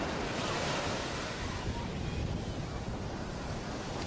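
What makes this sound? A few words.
waves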